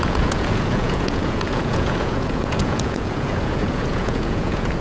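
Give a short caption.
Wind and rain during a tornado: a steady rushing noise with scattered sharp ticks of raindrops striking nearby surfaces.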